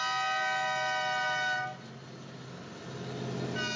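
Locomotive air horn on a Union Pacific C44AC sounding a loud chord of several notes, which cuts off about two seconds in. A quieter diesel locomotive rumble follows, with a brief second horn blast near the end.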